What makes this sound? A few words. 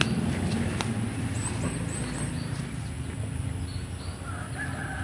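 rooster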